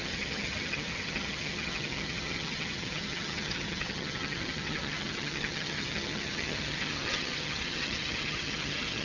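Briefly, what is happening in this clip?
Vehicle engines running at low speed as pickups and a light truck creep one by one past landslide rubble on a wet road, over a steady hiss of rain.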